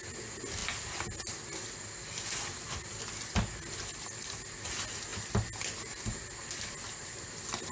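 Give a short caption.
Hands squeezing and kneading raw ground meat for meatballs, mixed with egg whites, in a plastic bowl: irregular wet squelches and soft slaps.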